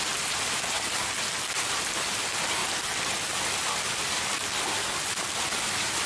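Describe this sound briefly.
Steady rain falling.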